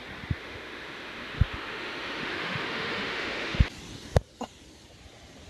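Surf breaking and washing up the sand, with wind buffeting the microphone in occasional low thumps. About three and a half seconds in, the surf sound cuts off abruptly, leaving a quieter background with a couple of sharp knocks.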